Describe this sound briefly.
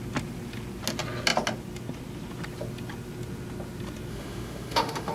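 Sewing machine in use.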